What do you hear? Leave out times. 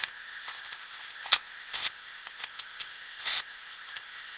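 Wire-feed welder tack-welding a steel washer onto a steel plate.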